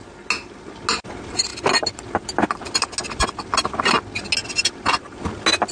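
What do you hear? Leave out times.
Metal spoon and fork clinking and scraping against a ceramic plate while tossing chopped boiled vegetables in a mayonnaise dressing.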